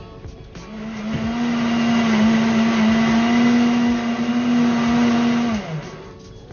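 Countertop electric blender switched on about a second in and running steadily for nearly five seconds, then switched off, its motor winding down with a falling pitch.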